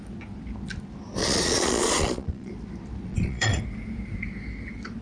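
A man chewing crunchy biscuits with his mouth closed, with small clicks. About one and a half seconds in comes a brief rush of noise that is the loudest sound.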